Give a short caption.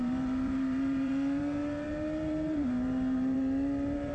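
2019 BMW S 1000 RR's inline-four engine running hard on track. Its pitch falls as the bike slows into corners and climbs again under acceleration, with several sudden steps in pitch at gear changes.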